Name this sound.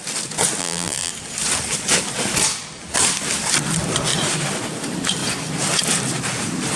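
saw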